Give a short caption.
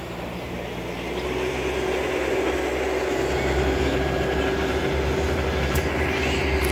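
DB class 628 diesel multiple unit running in the distance.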